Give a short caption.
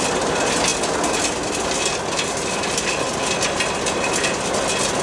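1/14-scale RC wheeled excavator working a soil heap, its hydraulics running steadily, with dense crunching and clicking of dirt and many fine clicks over a loud, noisy background.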